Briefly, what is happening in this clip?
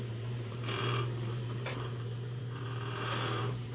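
A steady low hum.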